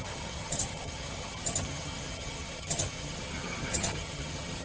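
Five faint computer mouse clicks, about one a second.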